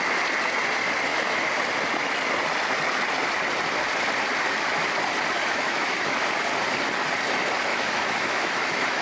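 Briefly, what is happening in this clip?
Water rushing and splashing into a pool in a steady, even noise.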